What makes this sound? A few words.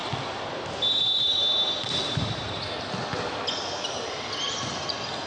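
whistle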